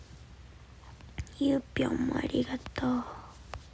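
A young woman's soft, low voice for about two seconds from one and a half seconds in, murmured or hummed in short held notes rather than clear words, with a few small clicks around it.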